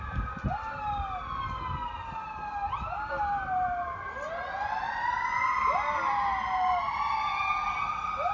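Fire truck sirens wailing, several overlapping tones rising and falling slowly. A small dog howls along in short howls that rise quickly and then fall, one every couple of seconds.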